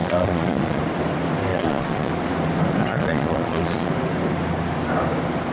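Indistinct, low talk over a steady low hum of room noise, with a single light knock a little under two seconds in.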